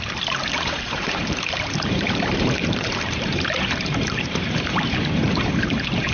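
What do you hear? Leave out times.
Wind buffeting the microphone over small waves lapping against a rocky bank, a steady low rumble.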